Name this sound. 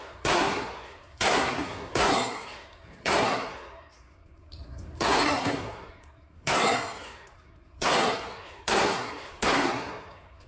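gunshot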